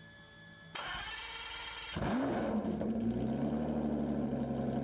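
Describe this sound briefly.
Mercedes M120 V12 running through 12-into-4-into-1 open headers on its first start. After a steady high whine.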